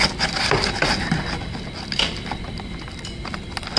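Stiff pasted paper of a dented papier-mâché lion head horn crackling and crinkling as fingers press and push it out, in irregular sharp little cracks, the sharpest about three-quarters of a second in.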